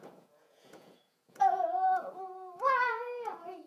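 A girl singing a short phrase of held notes, starting about one and a half seconds in: two sustained notes, then a higher one that slides back down near the end.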